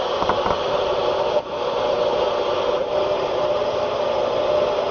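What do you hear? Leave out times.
Telephone line audio picked up by a modified Decatur RM-715 X-band doppler radar used as an eavesdropping receiver.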